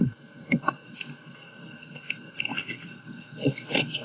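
Thick brownie batter being stirred by hand in a bowl: scattered soft scraping and knocking strokes at first, then quicker regular stirring strokes picking up near the end.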